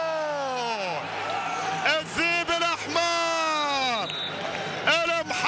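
Arabic football commentator's drawn-out goal shout: a long held note that falls away about half a second in, followed by further excited shouted calls, each dropping in pitch.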